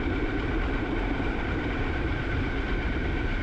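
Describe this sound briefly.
Electric hub motor of a Juiced HyperScrambler 2 e-bike whining as the bike picks up speed.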